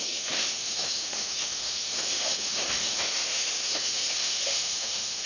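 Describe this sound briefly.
Hot oil in a kadai sizzling steadily after fish pieces have been fried in it, with small scrapes and clicks from a metal spatula lifting the fried katla out.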